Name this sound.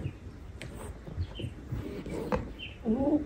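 kitten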